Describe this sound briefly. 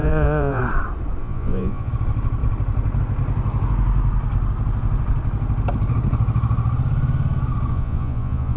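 Kawasaki motorcycle engine running steadily at low speed through a slow turn, heard from on the bike.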